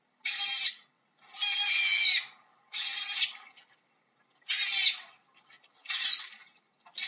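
Otter calling: a run of six high-pitched calls, each under a second long, repeating about once a second.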